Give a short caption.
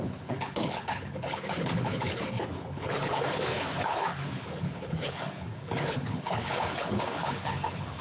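Stainless steel trays and pans clattering and scraping against each other and the stainless steel sink as they are scrubbed by hand, a continuous run of irregular metal clanks.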